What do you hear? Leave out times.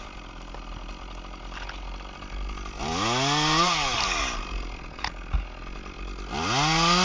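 Top-handle chainsaw cutting off spruce branches, revved up and let back down in about eleven short bursts, some held at full speed through a cut.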